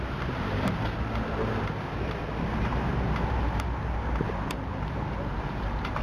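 Automatic roller car wash running: spinning bristle brushes and water spray make a steady wash of noise over a low machine hum, with a few sharp clicks.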